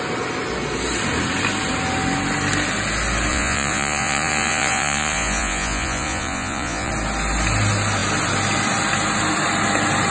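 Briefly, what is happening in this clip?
Upright vacuum cleaner running steadily as it is pushed over carpet, sucking up fine dirt.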